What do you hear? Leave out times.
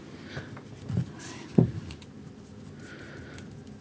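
A paintbrush dabbing and scrubbing acrylic paint on a small stretched canvas, a faint scratchy patter.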